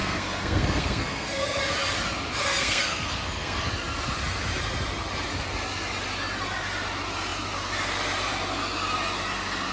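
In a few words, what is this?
pig barn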